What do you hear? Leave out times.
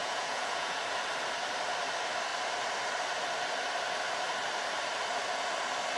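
Handheld hair dryer running on its high, hot setting: a steady rush of blown air with a constant motor tone.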